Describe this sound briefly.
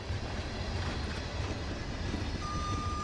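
Freight train of tank cars and boxcars rolling past close by: a steady heavy rumble of wheels on rail with occasional sharp clanks.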